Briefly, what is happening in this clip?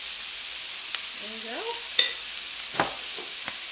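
Fried rice sizzling steadily in a hot skillet.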